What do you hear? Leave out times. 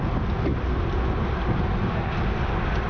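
Steady, loud wind rush buffeting the microphone of a bicycle moving at race speed.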